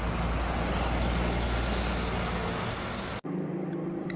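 Engine and road noise of a red London double-decker bus moving along a street, a steady low engine hum. It cuts off abruptly about three seconds in, giving way to a quieter steady hum with a few faint clicks.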